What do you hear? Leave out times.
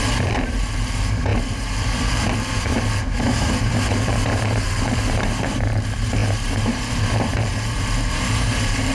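Demolition derby car's engine running hard, heard from inside the stripped cab, rising and falling as the driver works the throttle, with scattered knocks and bangs of metal from contact with other cars.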